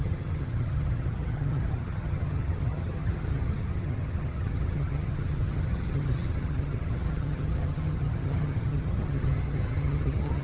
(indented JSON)
{
  "title": "MingShui Park, Taipei City - in the Park",
  "date": "2014-04-12 18:52:00",
  "description": "Night park, Traffic Sound\nPlease turn up the volume a little. Binaural recordings, Sony PCM D100+ Soundman OKM II",
  "latitude": "25.08",
  "longitude": "121.55",
  "altitude": "8",
  "timezone": "Asia/Taipei"
}